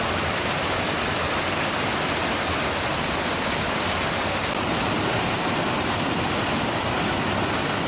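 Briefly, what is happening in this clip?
Waterfall pouring over rock ledges, heard up close as a steady rush of falling water.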